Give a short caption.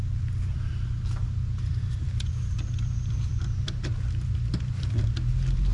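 Small clicks and taps of wires and a screwdriver being worked on the terminals of an AC contactor, over a steady low rumble.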